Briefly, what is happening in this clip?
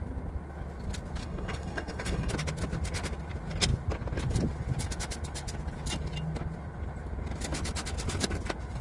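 Scattered light metallic clicks and clinks of hand work on the van's front end.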